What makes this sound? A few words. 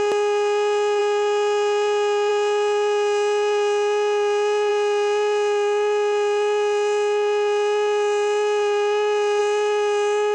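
siren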